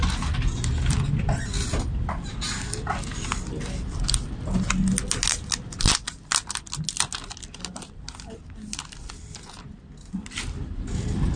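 Plastic shrink wrap on a cardboard-sleeve CD rustling and being torn open, with a dense run of sharp crackles in the middle, the loudest about six seconds in.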